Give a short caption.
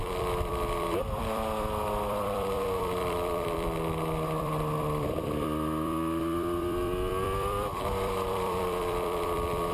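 A 1984 Yamaha RZ350's two-stroke parallel-twin engine and exhaust on the move, heard close to the exhaust silencer.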